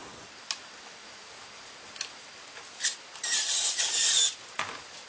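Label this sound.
cordless drill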